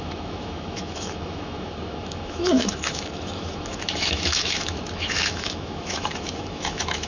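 Small clear plastic bag of jump rings being handled and opened, crinkling and rustling with a run of short clicks, mostly from about two and a half seconds in. A brief vocal sound, like a short hum, comes just before the rustling starts.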